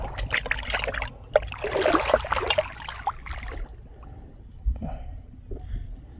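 Pond water splashing and sloshing in bursts for about the first four seconds, then quieter.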